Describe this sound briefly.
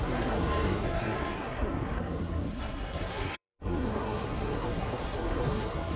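Rough surf washing and breaking, with wind buffeting the microphone.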